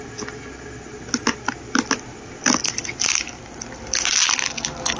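Clear plastic shrink wrap crackling and crinkling as it is peeled and torn off a cylindrical container, in scattered sharp crackles that thicken into a dense crinkling burst about four seconds in.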